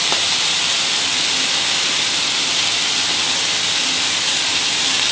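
Ham-wrapped scallop skewers sizzling steadily in hot olive oil in a frying pan, searing on their first side.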